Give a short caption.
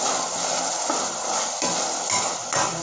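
Chopped tomatoes sizzling in hot oil in a kadai as they cook down in a spiced onion base, stirred with a steel spoon.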